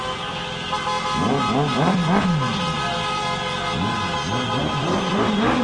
Bd Baudouin, Bruxelles, Belgique - European demonstration of Taxi drivers against Uber
Horns, klaxons.
Tech Note : Sony PCM-M10 internal microphones.
Brussel-Hoofdstad - Bruxelles-Capitale, Région de Bruxelles-Capitale - Brussels Hoofdstedelijk Gewest, België / Belgique / Belgien, 8 September 2022, 12:00